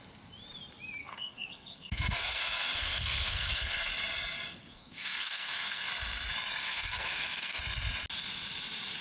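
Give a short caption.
Bacon frying in a small camping frying pan.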